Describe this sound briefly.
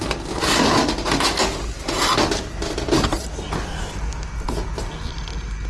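Screwdriver work and wire handling on a sheet-metal heater-kit panel: a run of small clicks, scrapes and knocks as a terminal screw is turned down on a wire.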